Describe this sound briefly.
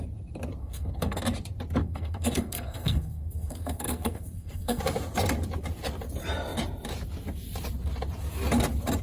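Irregular clicks and knocks of hand work on a fuel pump assembly, a few sharper ones standing out, over a low steady hum.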